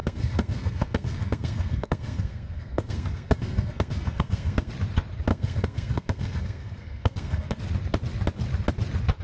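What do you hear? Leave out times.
Daytime aerial fireworks display: rapid volleys of shells bursting as a dense stream of bangs and cracks over a continuous low rumble.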